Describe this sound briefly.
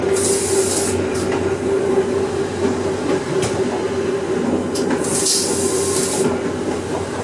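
Fiat-built ex-Swedish Y1 diesel railcar running along the track, heard from the driver's cab: a steady drone of the diesel engine and wheels on the rails.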